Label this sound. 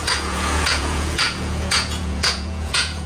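hammer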